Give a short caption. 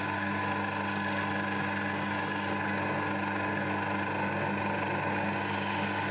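Small benchtop lathe running with a steady, even hum from its motor and spindle, turning an engine valve in its chuck while a screwdriver scrapes the carbon deposits off it.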